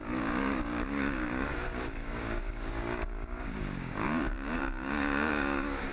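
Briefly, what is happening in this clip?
Motocross dirt bike engine revving hard during a race, its pitch climbing and dropping again and again as it accelerates and eases off, with a few brief gaps in the engine sound.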